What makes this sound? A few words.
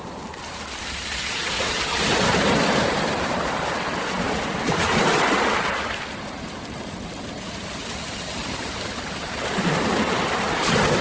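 sea waves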